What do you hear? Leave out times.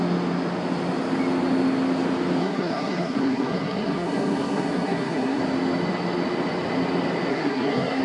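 São Paulo Metro Line 2 train moving along the platform, its motors humming steadily over continuous rolling noise.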